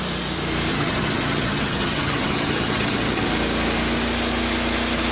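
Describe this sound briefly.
Wood-Mizer LT15 portable bandsaw mill cutting through a log, its gas engine running under load beneath the steady hiss of the band blade in the wood.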